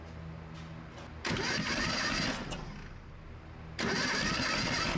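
Starter motor cranking the 1977 Datsun B210's four-cylinder engine in two bursts of about a second each, without firing, during a wet compression test on cylinder one.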